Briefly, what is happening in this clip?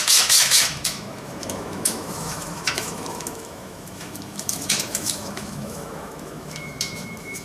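Hand tools and engine parts being handled in a car's engine bay: a series of sharp clicks and clatters.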